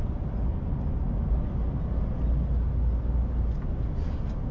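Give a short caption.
Steady low drone of a DAF truck's diesel engine and tyre noise, heard inside the cab while driving, with a few brief clicks scattered through.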